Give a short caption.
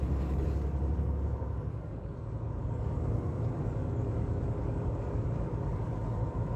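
Semi-truck engine and road noise heard from inside the cab while driving: a steady low rumble.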